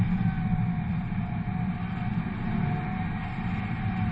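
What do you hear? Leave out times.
2004 Pontiac GTO's 5.7-litre LS1 V8 with JBA shorty headers, running steadily while the car cruises.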